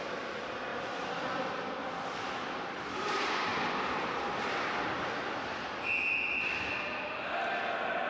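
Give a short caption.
Ice hockey play on an indoor rink: skates scraping the ice and occasional knocks of sticks and puck over a steady hall noise, with faint shouts from players now and then.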